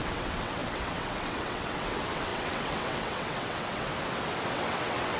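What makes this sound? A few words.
wind in trees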